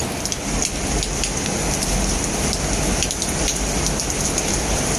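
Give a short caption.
Rain falling on leaves and plants.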